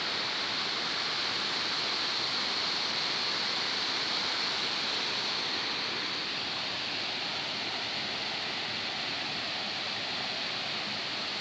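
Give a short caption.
A fast stream of white water rushing down a stepped channel, heard as a loud, steady rush.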